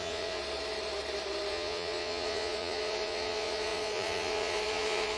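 Twin brushless electric motors driving a DIY electric surfboard's jet drives, held at a steady speed: a steady whine at two pitches over a constant rushing hiss from the water-jet pumps.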